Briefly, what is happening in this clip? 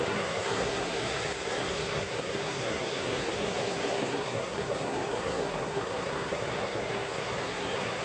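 Ocean surf breaking and washing up a sandy beach: a steady, loud rush of waves.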